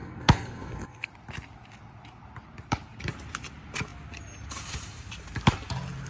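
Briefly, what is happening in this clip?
Basketball bouncing on an outdoor concrete court during warm-up shooting and dribbling: a series of sharp, irregularly spaced thuds.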